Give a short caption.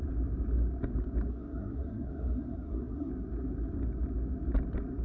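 Steady low rumble of wind and motion noise on a camera moving along a paved path, with a few short sharp clicks and knocks scattered through it.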